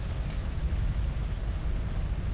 Loughborough Junction, London, UK - summer storm london 2.30 AM
lying listening to a summer storm at half past 2 in the morning on World Listening Day 2014
Roland R-09HR, electret stereo omnis out an upstairs window onto back gardens in S London